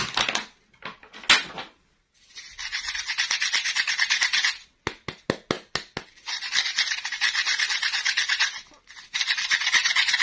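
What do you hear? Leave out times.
Fingers rubbing and scratching a clear plastic blister pack and small plastic toy dollhouse pieces.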